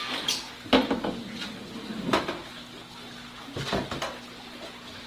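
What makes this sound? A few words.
water splashing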